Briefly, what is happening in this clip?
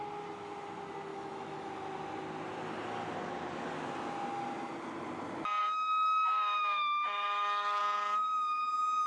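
Fire truck siren falling slowly in pitch as it winds down.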